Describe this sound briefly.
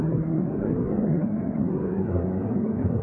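Propeller aircraft engines droning steadily in flight, a deep even hum with a rough, noisy edge.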